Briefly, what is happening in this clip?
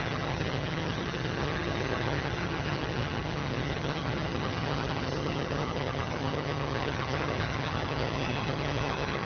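Container freight train led by NR class diesel-electric locomotive NR6, its loaded container wagons rolling close by with a steady rumble and clickety-clack of wheels over the rail joints.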